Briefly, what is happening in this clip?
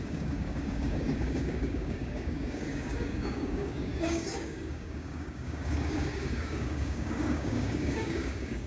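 Freight train cars rolling past close by: a steady rumble and clatter of steel wheels over the rails.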